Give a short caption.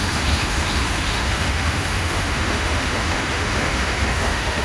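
Large industrial band sawmill running steadily, with a constant low rumble and hiss as logs are fed through and cut.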